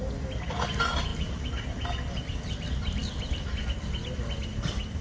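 Outdoor ambience: a high, rapid chirping trill from a small wild creature starts about half a second in and stops near the end, over a low steady rumble.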